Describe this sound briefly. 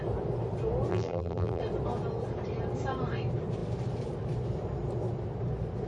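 Steady low rumble of a Taiwan High Speed Rail 700T train running at speed, heard inside the passenger car.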